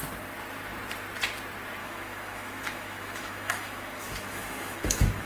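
Scattered light clicks and taps from the plastic and metal parts of a hammer drill being handled and worked apart, then a louder double knock about five seconds in.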